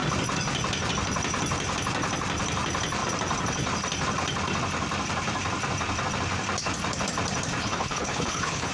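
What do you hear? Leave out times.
Forging power hammer running and striking a red-hot iron bar in steady, rapid blows.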